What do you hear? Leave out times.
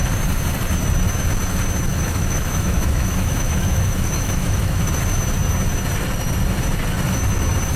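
Metra commuter train running along the track, heard from the front of the leading car: a steady, loud low rumble with no horn or separate wheel clicks.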